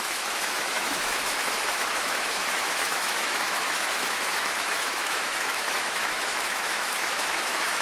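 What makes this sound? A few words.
applause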